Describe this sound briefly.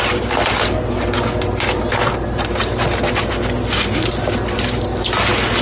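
A hand rubbing yellow mustard into raw pork ribs: faint, irregular wet squishing and rubbing strokes, over a steady low hum.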